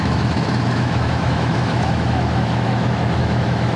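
A steady, loud, low engine drone that does not change.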